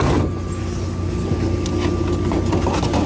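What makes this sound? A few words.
sizzling meat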